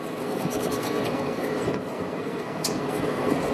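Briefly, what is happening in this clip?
Steady roar of the gas burner under a babbitt pot, with scraping and a few sharp clinks as a hot Model T starter nose housing is scrubbed with soldering salt to tin its bore.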